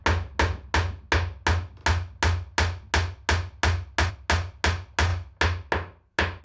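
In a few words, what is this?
hammer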